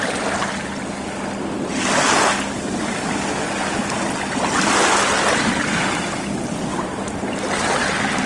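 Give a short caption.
Shallow lagoon water washing and lapping at a sandy shore, swelling louder a few times, with wind on the microphone and a steady low hum underneath.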